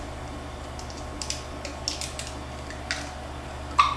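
Eggs being cracked into a plastic mixing bowl: scattered small clicks of shell, with a sharper knock near the end, over a steady low hum.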